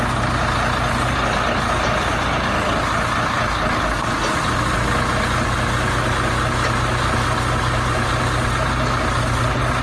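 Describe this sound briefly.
Mercedes-Benz Actros 2541 truck's V6 diesel engine running steadily while it powers the hydraulics of the Terex 145.2 loader crane as the crane moves its grab.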